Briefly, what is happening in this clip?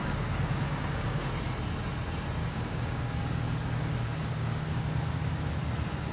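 Cabin sound of a moving 2009 Scania CN270UB city bus: a steady engine drone with road noise.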